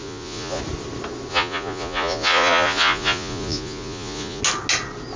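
Small metal clicks and clinks of coaxial connectors and adapters being handled and unscrewed. There is a quick cluster of them about two and a half seconds in and two more single clicks near the end.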